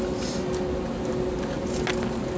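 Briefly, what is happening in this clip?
Cabin of an Airbus A321neo taxiing.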